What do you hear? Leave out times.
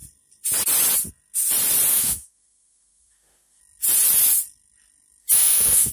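Compressed air hissing out of a homemade refrigerator-compressor air tank in five short bursts, as the valve at the pressure-switch fitting is opened and shut by hand.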